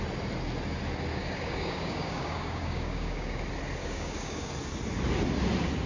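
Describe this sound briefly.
Class 166 Networker Turbo diesel multiple unit running through without stopping.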